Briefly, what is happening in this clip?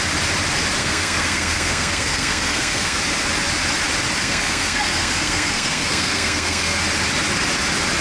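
Power cable extrusion line running: a steady, even hiss-like machine noise with a low hum and a few faint clicks.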